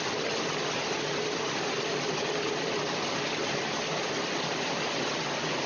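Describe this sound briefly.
Rain falling steadily on grass and tree leaves: an even hiss that holds without a break.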